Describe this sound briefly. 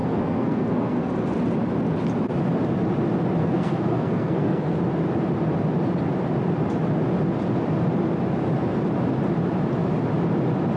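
Airliner cabin noise in cruise flight: the steady, even roar of the jet engines and airflow heard from a passenger seat.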